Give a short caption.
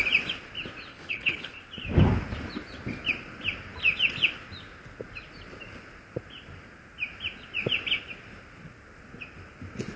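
Almost three-week-old Buff Orpington chicks peeping in short, high chirps again and again.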